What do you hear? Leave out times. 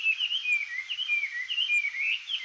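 Chinese hwamei singing at full strength: long, fast runs of varied sweeping notes.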